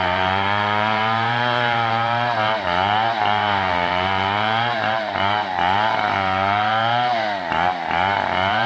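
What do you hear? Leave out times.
Chainsaw cutting into an oil palm trunk at high revs.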